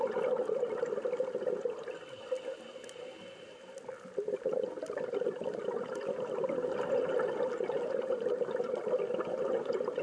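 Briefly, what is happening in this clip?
Steady rushing water noise.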